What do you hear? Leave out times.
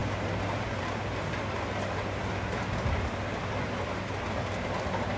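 A steady, even hiss like falling rain over a low steady hum.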